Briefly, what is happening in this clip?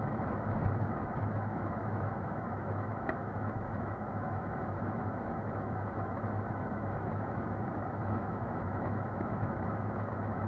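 Steady road noise of riding along an asphalt road, picked up by a camera mounted on the vehicle.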